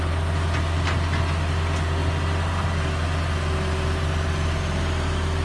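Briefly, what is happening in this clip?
Heavy excavator diesel engine running steadily, with several sharp metallic knocks over the top.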